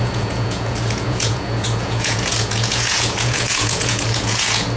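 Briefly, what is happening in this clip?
Plastic wrappers of football trading card cello packs crinkling and tearing in irregular bursts as they are handled and ripped open by hand.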